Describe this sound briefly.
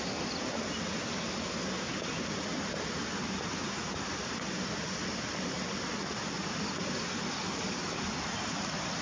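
Steady rushing of running water from a forest stream or waterfall, with a few faint ticks.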